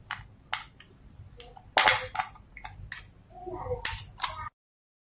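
Screwdriver clicking against the brass terminal screws of a plastic extension board as the screws are loosened to free the wires: about ten sharp, irregular clicks. The sound cuts off abruptly near the end.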